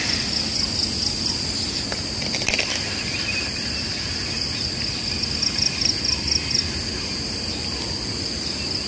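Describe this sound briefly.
Insects chirping.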